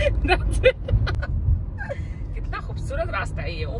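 Steady low road and engine rumble inside the cabin of a moving car, with a person's voice talking over it in short stretches.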